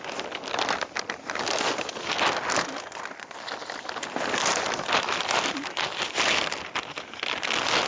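Thick black plastic 55-gallon drum liners rustling and crinkling as they are handled and slid along a wooden pole, in uneven surges.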